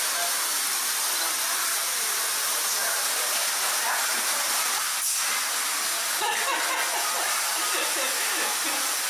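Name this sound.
ambient hiss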